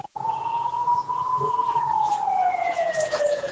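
A siren winding down: one wailing tone that rises a little and then falls slowly in pitch, joined near the end by a second, higher falling tone. It cuts in and out abruptly with a hiss behind it, as if through a call participant's open microphone.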